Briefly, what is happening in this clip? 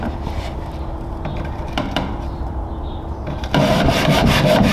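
Solid maple drawer front being hand sanded with a sheet of 80-grit sandpaper.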